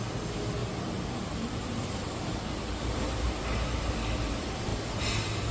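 TJ300 automatic vegetable cutting machine running while it shreds cabbage: a steady low motor hum under an even rushing hiss.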